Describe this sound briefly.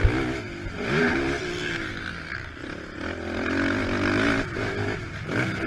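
Honda TRX450R quad's single-cylinder four-stroke engine revving up and down as it is ridden hard over a dirt track.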